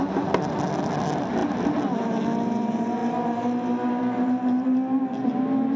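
A grid of 1600-class autocross cars revving up and down at the start line, then launching together about one and a half seconds in, engines held at high, steady revs as the pack pulls away.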